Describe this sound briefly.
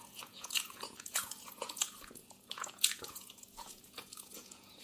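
Close-miked eating of grilled chicken by hand.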